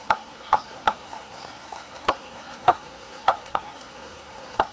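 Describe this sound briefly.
Heavy stone pestle pounding and grinding prawns, onion and green chillies into a thick wet batter in a stone mortar.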